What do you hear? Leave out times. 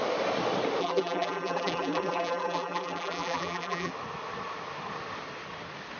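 Passenger coaches of an express train running past close by: a steady rumble, with the wheels clacking over rail joints in repeated clusters.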